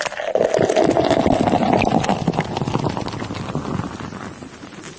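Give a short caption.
A few sharp clicks and pops.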